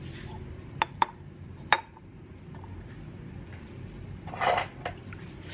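Ribbed glass tumblers set down on a hard countertop: three sharp clinks starting about half a second in, the last the loudest, then a brief rough noise about four and a half seconds in.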